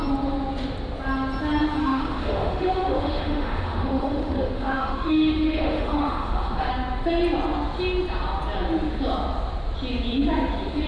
Gonghangjinim-ro, Gangseo-gu, Busan, 韓国 - At the airport
At the airport
18 December 2014, 09:30